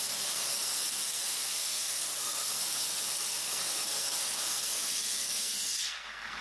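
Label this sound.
gas torch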